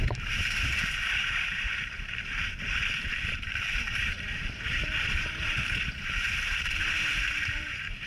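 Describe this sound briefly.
Skis scraping over icy, hard-packed snow, the hiss swelling and fading with each turn through the moguls, over a low rumble of wind on the microphone. A few thumps break in.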